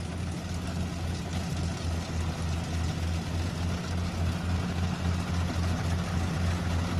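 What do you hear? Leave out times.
Rice combine harvester's diesel engine running steadily under load.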